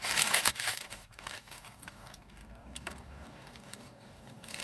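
Paper burrito wrapper crinkling as it is handled and folded back for a bite. There is a loud burst of crinkling about a quarter-second in, quieter rustling and faint clicks after it, and another burst near the end.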